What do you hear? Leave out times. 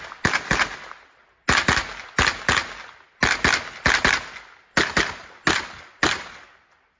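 Rapid gunfire from a pistol-caliber carbine and a shotgun.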